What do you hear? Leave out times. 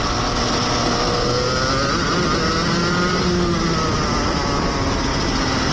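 Rotax Max Evo 125 cc two-stroke single-cylinder kart engine heard onboard at racing speed. It revs up along the straights and drops in pitch under braking into the corners, several times over.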